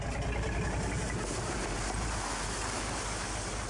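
A garbage truck's engine running in a steady rumble, with a loud hiss over it.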